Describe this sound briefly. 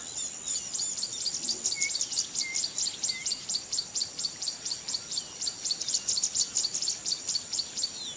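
Bush ambience.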